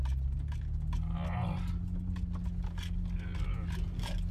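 Pickup truck engine running steadily in low gear as it crawls over a rutted dirt trail, with loose things rattling and knocking in the cab, including pills rolling around in their bottle.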